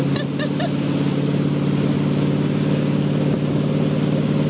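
Motorboat engine running steadily at towing speed, over the rush of its churning wake. A few brief high-pitched sounds come about half a second in.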